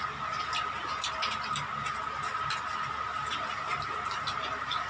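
Crispy fried chicken being torn apart by hand and chewed: scattered small crackly clicks. A steady high-pitched whine runs under them.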